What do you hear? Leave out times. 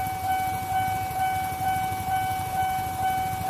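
Railway level-crossing warning alarm sounding continuously: a steady high ringing tone with a quick, even pulse, warning that a train is approaching. Idling motorcycle and traffic engines rumble underneath.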